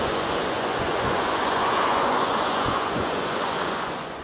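Storm-force wind gusting through trees, with gusts buffeting the microphone. The rushing swells about one and a half seconds in and fades out near the end.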